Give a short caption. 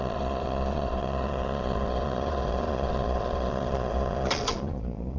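Tascam 414 MKII cassette portastudio's tape transport being worked: sharp clicks from the transport keys and mechanism, and the tape motor running with a steady whine in spells.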